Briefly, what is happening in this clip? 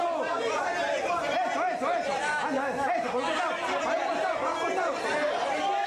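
Several voices talking over one another without a break: steady chatter from the people gathered around the mat.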